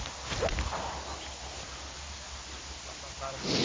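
A six iron striking a golf ball: one sharp, crisp click about two-thirds of a second in, over faint outdoor background.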